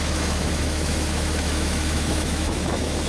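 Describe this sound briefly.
Liebherr 954 long-front demolition excavator's diesel engine running with a steady low drone, with irregular crunches and knocks of breaking masonry and debris.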